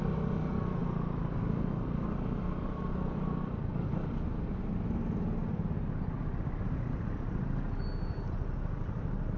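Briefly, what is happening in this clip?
Motorcycle on the move in traffic: engine running under a steady rush of wind and road noise.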